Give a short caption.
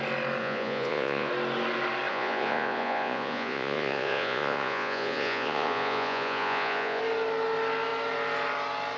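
Several racing powerboats' high-horsepower engines running at speed, a steady drone of several tones whose pitches drift slowly as the boats pass.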